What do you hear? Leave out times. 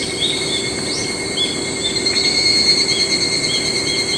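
A chorus of higurashi (evening cicadas, Tanna japonensis) calling: overlapping trains of rapid repeated high notes that swell and fade in waves, over a steady high ringing.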